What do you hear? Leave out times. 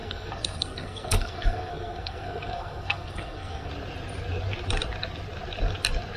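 Bicycle rattling, with many irregular sharp clicks over a steady low rumble.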